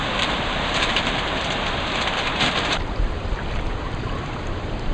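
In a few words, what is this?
river water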